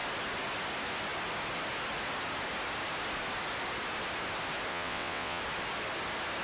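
Loud, steady television static hiss, the sound of a lost or broken signal.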